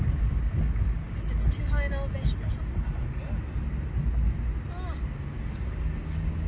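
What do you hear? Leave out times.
Steady low rumble of a car driving along a paved road, heard from inside the cabin.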